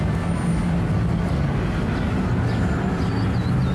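Engines of cars and pickup trucks running steadily as they cruise slowly past in a line, a continuous low engine sound of street traffic.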